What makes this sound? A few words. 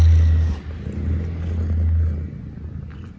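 cat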